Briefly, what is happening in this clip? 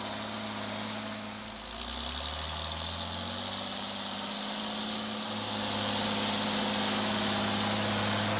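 John Deere 4255 tractor's six-cylinder turbo diesel working under load.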